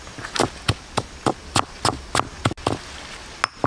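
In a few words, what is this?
mortar and pestle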